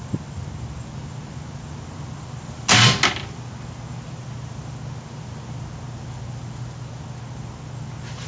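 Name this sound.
airgun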